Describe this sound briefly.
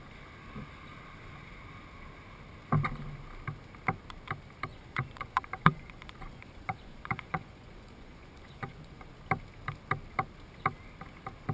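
Sparrows tapping and scratching on the boards of a wooden bird feeder as they land, hop and feed: irregular sharp clicks and hollow knocks.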